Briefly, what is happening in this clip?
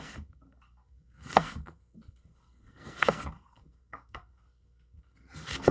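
Knife chopping raw butternut squash on a wooden cutting board.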